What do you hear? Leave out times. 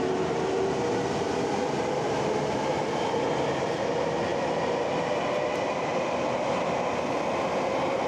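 Tokyo Metro 6000-series subway train heard from inside the car.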